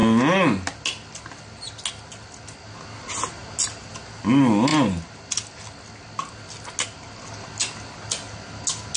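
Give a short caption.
Close-miked eating: wet mouth clicks and smacks while chewing.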